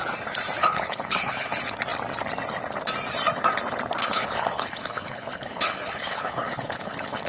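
A metal spatula scrapes and clinks against a metal kadai as a thick curry is stirred, with irregular sharp clinks over the curry's steady boiling bubble.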